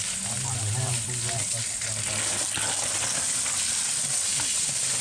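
A steady high-pitched hiss, with faint voices murmuring behind it.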